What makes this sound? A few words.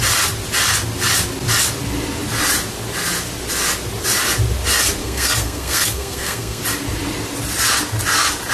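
safety razor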